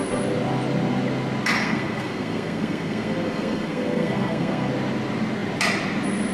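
Sawmill machinery running steadily, with two sharp metallic clanks about four seconds apart.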